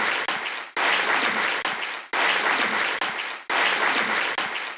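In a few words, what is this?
applause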